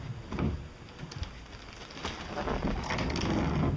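Handling noises from working on a large boat panel: a few separate knocks in the first two seconds, then a longer scraping rustle that builds and is loudest near the end.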